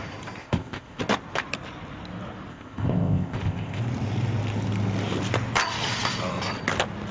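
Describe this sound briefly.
Inline skate wheels rolling on pavement, with repeated sharp clacks and scrapes as skates hit and grind a metal handrail.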